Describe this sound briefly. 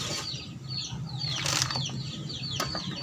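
A steel shovel scooping and scraping potting soil on a plastic tarp.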